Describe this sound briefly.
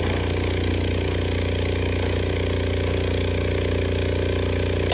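General Electric CG monitor-top refrigerator compressor, a single-cylinder unit on a four-pole 60 Hz motor, running steadily unloaded near 1,800 rpm with a low hum, its unloader blowing air out. It has no oil sump, so it never builds oil pressure and the unloader never loads the compressor; to the owner it sounds normal.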